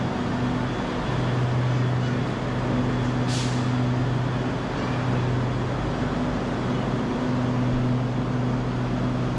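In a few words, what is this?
machine hum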